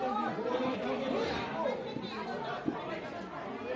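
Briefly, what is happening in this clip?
Crowd chatter.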